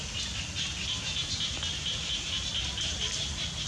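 Outdoor ambience: a high, fast-pulsing chirring repeats steadily in the background over a low rumble.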